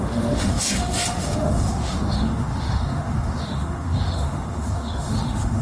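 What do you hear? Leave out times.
Small birds chirping on and off in the background over a low steady rumble.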